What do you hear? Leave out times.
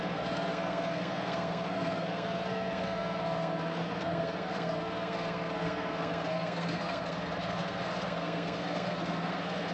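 Kioti CK2610 compact tractor's three-cylinder diesel engine running steadily at a constant speed.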